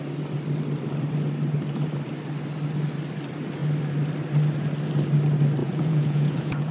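A small vehicle's motor running at a steady pitch while moving along a dirt trail, with a few sharp ticks over it.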